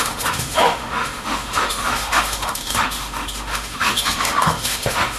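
Pit bull scrambling after a laser pointer's dot: a quick, irregular run of clicks and scuffles from its movement.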